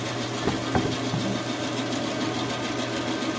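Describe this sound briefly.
Vertical band saw running.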